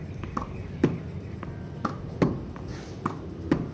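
Tennis ball being hit against a wall: racket strikes on hard flat forehands, the ball knocking off the wall and bouncing on the hard court, a string of sharp knocks about two a second.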